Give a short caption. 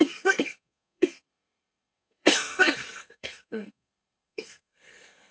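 A woman coughing hard in five bouts. Each bout opens with a loud cough and trails off into several shorter, quieter coughs and breaths.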